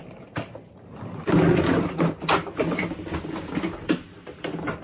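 Portable twin-tub washing machine on a wheeled metal stand being shifted into place: a few light clicks, then from about a second and a half in a run of knocks and rattles of plastic and metal bumping.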